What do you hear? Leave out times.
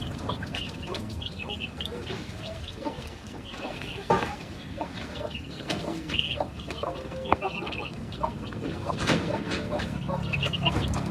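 Muscovy ducklings peeping, a busy chorus of short high cheeps overlapping one another, with scattered small knocks and a low steady hum underneath.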